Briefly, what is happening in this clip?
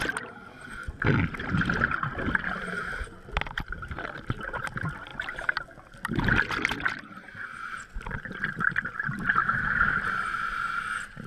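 Scuba breathing heard underwater.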